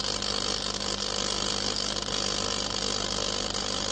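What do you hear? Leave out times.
Atmospheric plasma module on a small CNC running, fed by its small internal air pump: a steady hum with a hiss.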